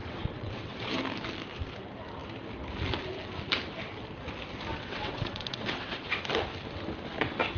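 Plastic shrink wrap crinkling and crackling as it is torn and peeled off a cardboard box, in irregular rustles with a sharper, louder one near the end.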